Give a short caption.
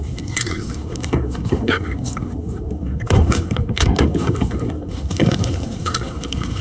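Blocks of gym chalk being crushed and crumbled. Sharp cracks and snaps come scattered throughout.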